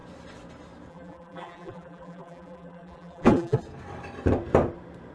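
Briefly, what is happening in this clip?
Silicone spatula scraping the last fudge out of a nonstick saucepan in soft, faint strokes.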